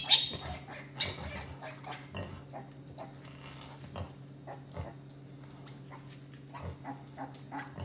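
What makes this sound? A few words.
pig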